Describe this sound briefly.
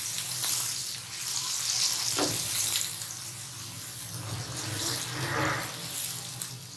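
Chopped onions sizzling in hot oil in an aluminium kadhai.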